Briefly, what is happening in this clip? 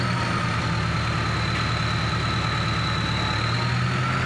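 Truck-mounted crane running, its engine humming under a steady high whine.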